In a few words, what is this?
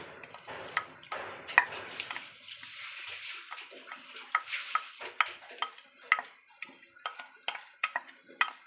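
rice pouring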